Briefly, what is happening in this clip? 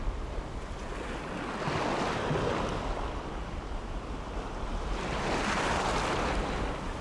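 Small ocean waves breaking and washing up a sandy beach.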